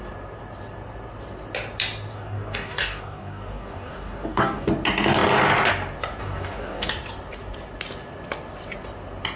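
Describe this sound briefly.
Hard plastic parts of a BV20 note acceptor being pried apart and handled: scattered clicks and clacks.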